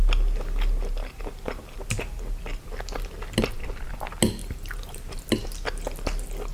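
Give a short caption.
Close-miked chewing and wet mouth sounds of eating tomato-sauced spaghetti with sausage slices and melted cheese.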